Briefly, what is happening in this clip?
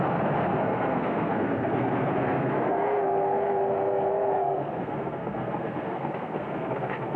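A train rushing past.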